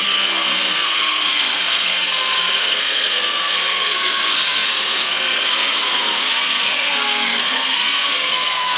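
Handheld circular saw cutting through plywood, its motor pitch wavering slightly under load. It stops suddenly near the end.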